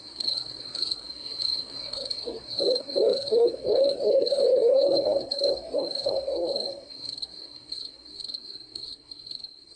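Crickets chirping in a steady rhythm, about three chirps a second. From about two seconds in, a run of about a dozen quick, low calls, the loudest sound here, joins them for some five seconds and falls away at the end.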